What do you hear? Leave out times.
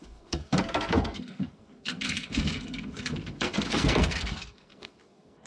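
A plastic storage tote and cooler are being loaded into an SUV's cargo area: a run of irregular scrapes, rustles and knocks as they are slid in and shifted about.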